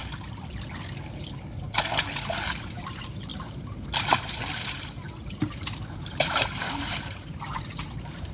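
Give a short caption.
Water trickling and sloshing off a wet gill net and its catch.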